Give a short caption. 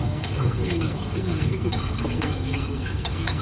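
Steel spatulas scraping, chopping and tapping on a hot teppanyaki griddle, with the food on it sizzling. Short metal scrapes and taps come in a quick, irregular run, over a low steady hum.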